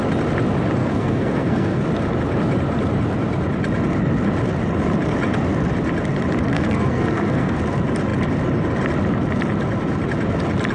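Wind rushing over the handlebar-mounted microphone and tyre noise on asphalt from an electric bike riding at around 40 km/h, with a faint steady whine from its 1000 W motor.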